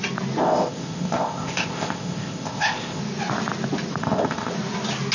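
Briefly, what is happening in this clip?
Two young children playing with toy cars.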